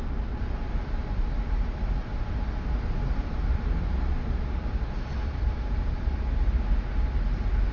Brussels, Rue Dejoncker, electric buzz in the background.